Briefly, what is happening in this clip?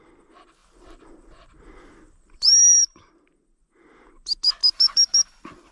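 A shrill gundog training whistle used to handle a working cocker spaniel.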